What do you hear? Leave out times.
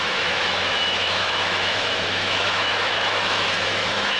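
Japan Airlines Boeing 777-200ER's twin jet engines running at taxi power: a steady hiss and rumble with a thin high whine, growing slowly louder as the airliner taxis closer.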